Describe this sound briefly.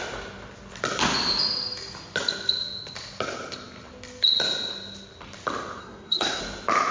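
Pickleball rally.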